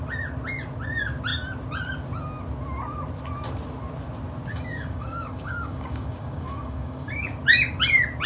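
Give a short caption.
Miniature pinscher puppies, about five weeks old, whining and yipping in high-pitched falling squeals.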